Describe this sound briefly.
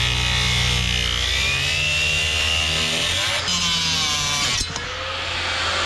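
Angle grinder cutting down a wooden boat transom board, the motor's pitch wavering as it bites into the wood.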